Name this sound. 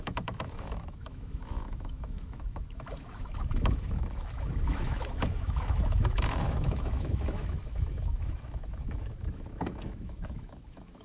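wind and water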